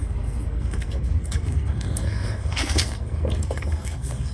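People eating: chewing and small crunches with scattered light clicks, a slightly louder cluster of clicks about three seconds in, over a low steady hum.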